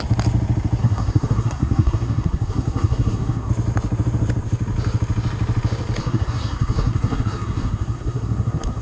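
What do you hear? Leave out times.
Quad (ATV) engine running steadily while riding over ice, with scattered clicks and clatter from ice chips under the tyres.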